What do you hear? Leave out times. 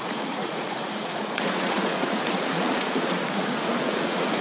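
Small rocky creek flowing steadily over riffles and little cascades.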